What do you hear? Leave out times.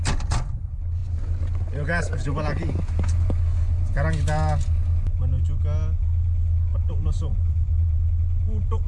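A vehicle engine running with a steady low drone, heard from inside the cabin.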